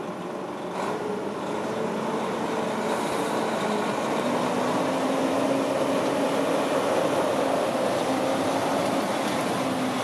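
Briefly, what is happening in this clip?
Diesel engine of a 1998 Ford Aeromax tandem-axle day cab tractor running as the truck drives slowly, its pitch rising and falling with the throttle.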